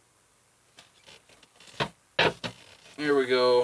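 A man drinking from a small carton: faint clicks, a sharp noise about two seconds in and a louder one just after, then a short vocal sound from him near the end.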